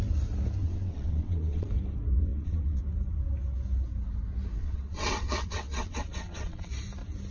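Low, steady rumble of a passenger train heard from inside the carriage, with a constant hum under it. About four and a half seconds in there is a quick run of clacks lasting around a second.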